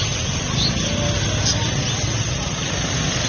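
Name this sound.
motorcycle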